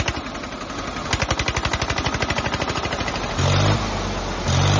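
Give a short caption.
Tractor engines running. First a mini tractor's small engine chugs.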